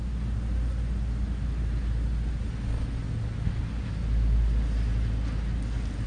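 Low rumble of a motor vehicle's engine, swelling twice in the second half.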